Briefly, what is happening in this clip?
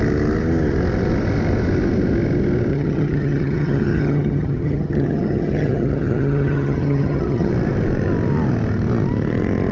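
Pit bike engine revving up and down repeatedly as the rider accelerates along the straights and slows for the turns on a dirt motocross track.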